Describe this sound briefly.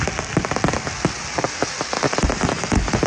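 Fireworks display: aerial shells bursting with sharp bangs over a continuous crackling hiss.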